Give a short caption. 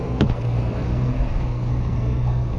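Twin Mercury outboard motors running with the boat under way: a steady low hum under wind and water noise.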